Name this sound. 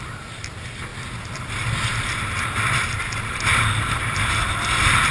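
wind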